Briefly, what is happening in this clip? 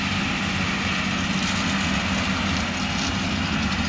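Claas Lexion 760 TT combine harvester with a nine-row Geringhoff corn header harvesting maize: its diesel engine and threshing machinery run under load with a loud, steady drone.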